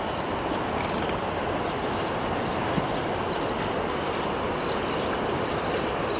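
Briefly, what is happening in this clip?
Shallow river running steadily over gravel, with scattered sharp clicks and knocks.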